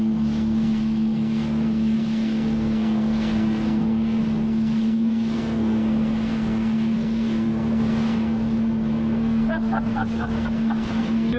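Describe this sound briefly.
Sea-Doo Fish Pro personal watercraft running at steady cruising speed: an engine and jet drone at one unchanging pitch over rushing water spray and wind on the microphone.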